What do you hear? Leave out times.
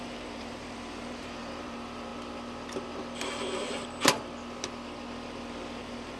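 Clicks and rattles of a replacement single-pole contactor and hand tools being handled.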